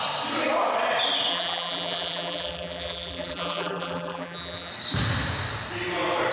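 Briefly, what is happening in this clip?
Echoing gym sounds of a basketball game: players' voices, short high squeaks of sneakers on the court floor, and a basketball bouncing.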